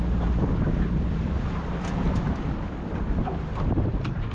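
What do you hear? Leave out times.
1957 Cadillac motorboat running steadily underway, its engine a constant low drone under heavy wind buffeting on the microphone.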